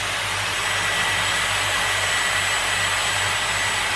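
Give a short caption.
Dyson Airwrap with a curling barrel blowing on its cool-shot setting, a steady rush of air with a thin, high motor whine, cooling a wrapped curl to set it.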